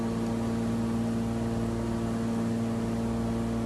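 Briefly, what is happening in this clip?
Cessna 414A Chancellor's twin turbocharged piston engines and propellers running steadily in high-altitude cruise: a constant low hum made of several steady tones, with no change in pitch.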